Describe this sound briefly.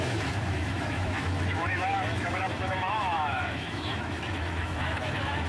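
A pack of IMCA Modified dirt-track race cars' V8 engines running steadily as they circle the oval together, with an indistinct voice mixed in.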